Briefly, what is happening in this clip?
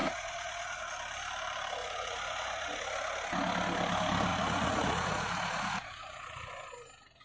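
Tractor engine running steadily in the field.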